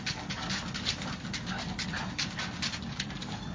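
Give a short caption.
Treadmill running with a steady hum while an English bulldog walks on the moving belt, with many irregular light clicks from its paws and breathing.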